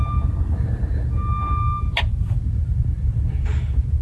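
A single sharp click about two seconds in, just after a faint brief tone, from a tap on the Precision Planting 20/20 monitor's touchscreen, over a low steady hum.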